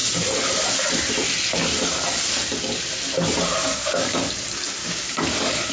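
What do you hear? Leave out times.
Chicken pieces and masala sizzling in hot oil in a metal pot while being stirred and sautéed (bhuna) with a plastic spatula, the spatula scraping and knocking against the pot at irregular moments.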